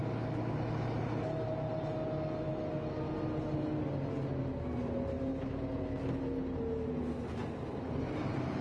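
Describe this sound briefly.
Heuliez GX 317 diesel city bus heard from inside the cabin, its engine and drivetrain droning over road rumble. The pitch falls and rises several times as the bus slows and picks up speed.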